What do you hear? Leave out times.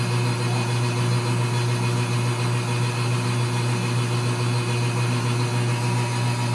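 A steady low mechanical hum with fixed tones and a faint hiss, unchanging throughout.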